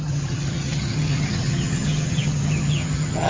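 A low, steady engine drone that grows slightly louder, with a few short high chirps about halfway through.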